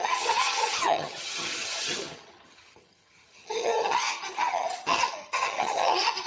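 A woman blowing her nose loudly, a honking hiss, for about three seconds. After a short pause, a baby bursts into repeated belly laughs from a little past halfway.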